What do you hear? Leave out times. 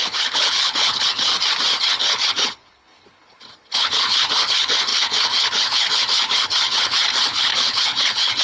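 Large coarse-toothed hand saw with a blade of about 550 mm cutting through a thick wooden board in rapid, even back-and-forth strokes.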